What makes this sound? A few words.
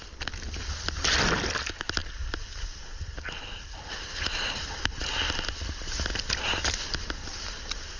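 paddling splashes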